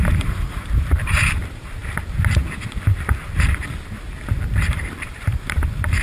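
Skis swishing through deep powder snow, one hiss with each turn every second or two, over a low rumble of wind on the helmet camera's microphone. A few sharp ticks are heard, about two seconds in and again near the end.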